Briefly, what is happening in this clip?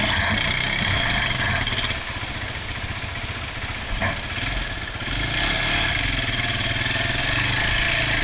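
Off-road vehicle engine running steadily at low revs as it crawls along a rutted, muddy track.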